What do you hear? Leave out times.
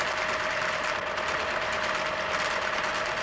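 Electric sewing machine running at a steady fast speed while stitching decorative zigzag and star patterns: a rapid, even needle clatter over a steady motor tone.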